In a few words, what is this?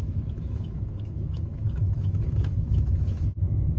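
car interior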